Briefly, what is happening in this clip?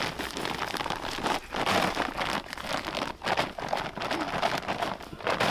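A plastic shopping bag crinkling and rustling as it is tipped over and pulled off a pile of compost.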